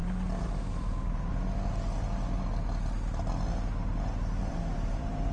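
BMW R1250GS boxer-twin engine idling steadily, its pitch wavering slightly, with a thin steady whine above it.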